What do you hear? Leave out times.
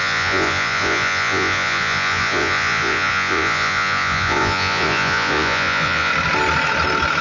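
Steady truck-engine-like vehicle sound with a simple tune of short notes playing over it.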